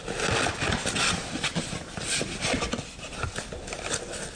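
Product packaging being handled and opened by hand: a sharp click a little under half a second in, then scattered tearing, crinkling and scraping.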